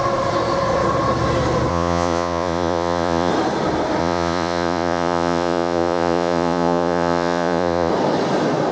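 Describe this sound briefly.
Freightliner Class 70 diesel locomotive passing through.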